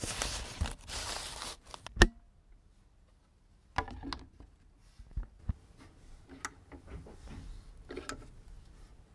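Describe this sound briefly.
Paper inner sleeve rustling and sliding as a vinyl record is drawn out of it and handled.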